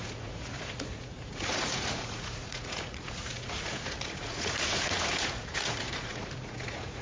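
Paper wrapping of a flower bouquet crinkling as it is handled, in short bursts about one and a half seconds in and again around four and a half seconds in.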